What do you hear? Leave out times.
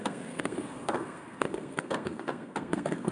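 Aerial fireworks display: shells bursting in a dense, irregular run of bangs and crackles with no pause.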